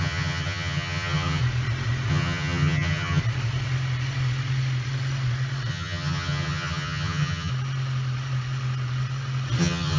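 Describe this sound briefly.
BMW S1000RR inline-four engine running through an SC Project slip-on exhaust with the dB-killer baffle fitted.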